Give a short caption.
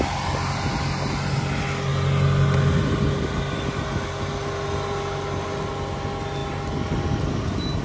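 Maserati GranTurismo's V8 idling steadily, a low hum with a constant pitch.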